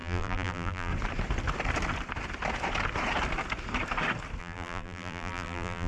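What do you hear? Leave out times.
Enduro mountain bike riding fast down a rocky trail: tyres rattling and crunching over rocks and loose stones, with wind buffeting the microphone in a constant low rumble.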